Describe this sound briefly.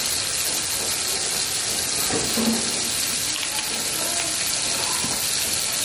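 Kitchen tap running steadily into a sink filled with water and apples.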